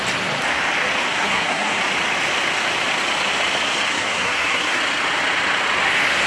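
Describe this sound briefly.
Steady noise of motorway traffic passing, tyres hissing on wet tarmac.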